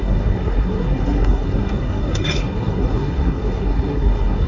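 A single short, ringing clink of tableware about halfway through, over a steady low background hum.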